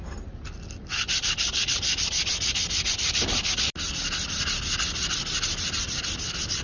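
A steel knife blade being rubbed by hand with an abrasive pad: fast, scratchy back-and-forth strokes, about six a second, starting about half a second in, with a brief break halfway. The rubbing brings out the electro-etched pattern on the blade.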